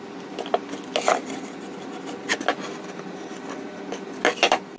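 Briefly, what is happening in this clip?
Irregular sharp knocks, clicks and metallic clinks of hand tools being handled and tapped against a wooden toolbox panel and its metal fittings on a workbench.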